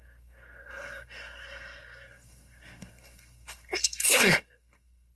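A woman's wet sneeze: soft breathy build-up breaths and a few quick catches, then one loud sneeze about four seconds in that falls in pitch and cuts off sharply.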